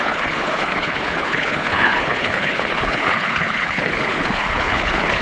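Waterfall water pouring and pattering steadily onto the hood and shoulders of a polyester rain jacket, an even splashing hiss.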